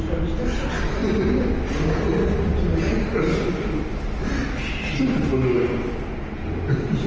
Montereau-Fault-Yonne, France - Montereau station
People discussing with their phone in the Montereau station. Bla-bla-blaaa blablabla...